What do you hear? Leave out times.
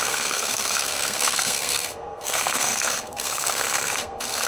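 Lathe tool cutting into a large spinning wooden blank: a rough, steady shaving noise as chips are torn off, broken off by short silences many times over.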